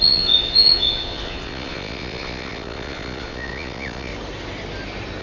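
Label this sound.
songbird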